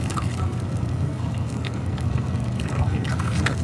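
Small splashes and trickling drips of river water as a hand releases a large smallmouth bass beside a kayak, over a steady low rush. The splashing picks up a little past three seconds in.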